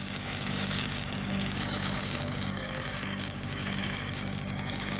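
Stick-welding arc of an E8010 cellulosic pipeline electrode running the cap pass on a steel pipe joint: a continuous crackling hiss. An engine-driven welder runs steadily underneath.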